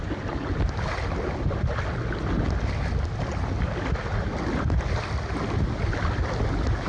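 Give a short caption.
Legs wading through knee-deep floodwater in a street, with irregular splashing and sloshing at each stride.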